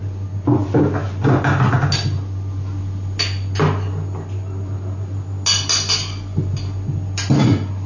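Kitchen handling sounds: scattered clinks and knocks of glass, metal and plastic as the food processor's lid is taken off and set down and an egg is tipped from a glass bowl into the stainless-steel mixing jug with a utensil clinking against the bowl. A sharper cluster of clinks comes a little past the middle and the loudest knock near the end, as the glass bowl is set back down.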